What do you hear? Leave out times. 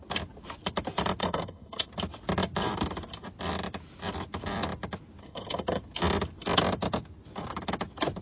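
Plastic dashboard trim and hand tools being worked around a Ford Focus's center console. Irregular clicks, taps, scrapes and metallic clinks.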